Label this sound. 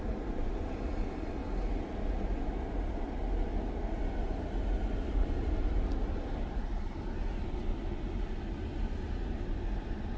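car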